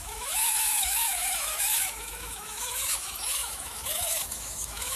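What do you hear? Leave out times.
Axial SCX10.2 RC rock crawler's electric motor and geared drivetrain whining, the pitch rising and falling with the throttle as it climbs over snowy rocks, with tyres scrabbling in the snow.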